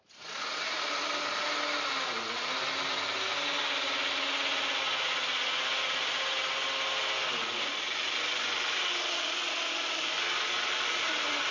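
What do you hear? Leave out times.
Bosch GSB 550 RE corded impact drill boring a hole into a wall.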